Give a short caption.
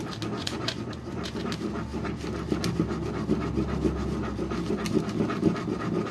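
Metal spoon stirring thick slime on a paper plate.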